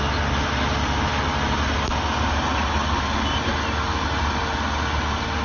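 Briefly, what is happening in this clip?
Kubota M6040SU tractor's four-cylinder diesel engine running steadily under load as a low, distant drone.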